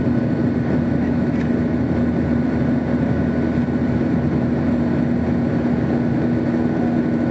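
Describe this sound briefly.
Cabin noise of a Boeing 737 in flight, heard from a window seat over the wing: a steady jet-engine and airflow drone with a constant low hum, unchanging throughout.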